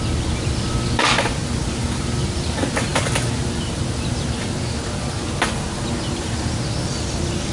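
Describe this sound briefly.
Skateboard clacking on concrete.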